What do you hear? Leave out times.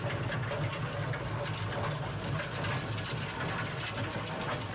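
Tractor-drawn rotary trencher digging through rocky soil. The tractor engine runs steadily under load while the spinning cutter grinds the ground and flings stones and dirt out of its chute, with a constant rattle of small stone impacts.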